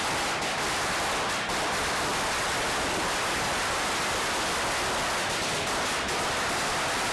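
Ground fountain firework spraying sparks: a loud, steady hiss with crackling that overloads the microphone.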